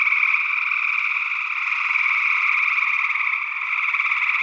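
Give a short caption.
Chorus of gray treefrogs trilling, their calls overlapping into a loud, steady din.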